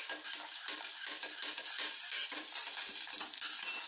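Food frying in hot oil in an aluminium pressure cooker, a steady sizzle with many quick scrapes and clicks of a utensil stirring it against the pan.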